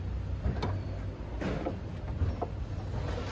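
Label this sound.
car engine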